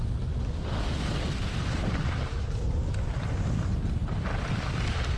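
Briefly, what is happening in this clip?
Wind buffeting the microphone of a skier's camera during a downhill run, a steady heavy rumble. Over it, skis hiss and scrape across packed snow, swelling and fading as the skier turns.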